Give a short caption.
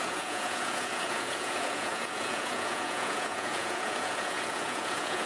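Meat bowl cutter running, its high-speed knives chopping meat into paste in the rotating steel bowl: a steady mechanical whir with a constant hum.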